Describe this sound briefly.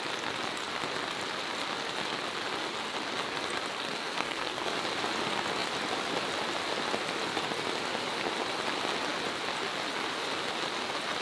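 Scattered short sounds of a person eating noodles.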